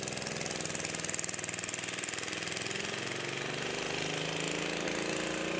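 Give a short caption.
Small 4 hp Tecumseh engine on a 1966 Falcon mini bike idling steadily.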